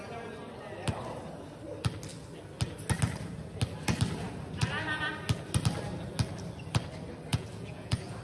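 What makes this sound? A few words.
ball bounce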